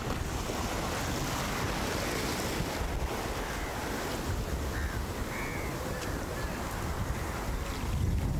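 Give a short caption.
Small waves breaking and surf washing through the shallows, loud and steady, with wind buffeting the microphone.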